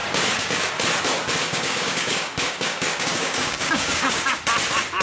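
Firecrackers going off in a rapid, dense string of bangs and crackles that starts suddenly and keeps going without a break.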